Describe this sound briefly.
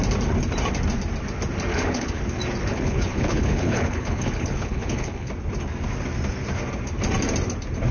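Truck engine running and road noise heard from inside the cab while driving, a steady low rumble with light rattling of the cab.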